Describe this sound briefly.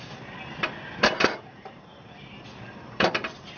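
A thin plastic bag being handled and crinkled at a kitchen counter, with several sharp clicks and knocks, several of them in quick pairs.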